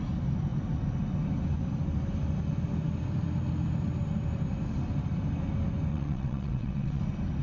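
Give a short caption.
Scania 113 truck's six-cylinder diesel engine running under way, heard from inside the cab.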